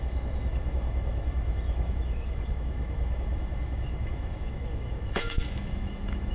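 A P35 PCP air rifle fitted with a Fiora-prepared barrel fires a single pellet shot: one sharp crack about four and a half seconds in, followed a fraction of a second later by a second short click.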